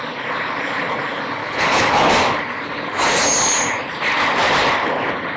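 R160 subway car running between stations, heard from inside the car: a steady rumbling ride noise with two louder rushing swells about one and a half and three seconds in, and a short, thin, high squeal during the second swell.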